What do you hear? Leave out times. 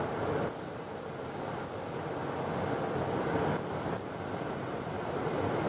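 Steady rush of wind and road noise from a vehicle travelling at speed, with a constant drone underneath.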